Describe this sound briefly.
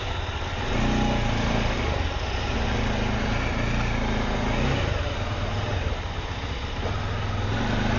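Motorcycle engine running at low speed as the bike pulls away.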